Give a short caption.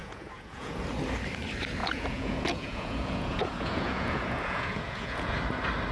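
Steady outdoor rumble of distant road traffic, broken by a few short clicks and knocks from the phone being handled and turned around.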